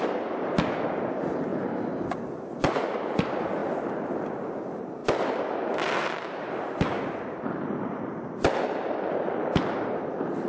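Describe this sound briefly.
A BIG brand 'Lightning' consumer firework cake firing.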